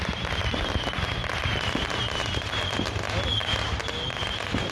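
Consumer firework cake firing comets with crackling stars: a dense, continuous crackle broken by a few louder pops.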